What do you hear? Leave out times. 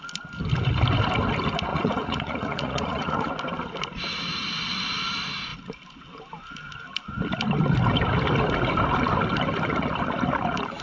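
Scuba diver breathing through a regulator.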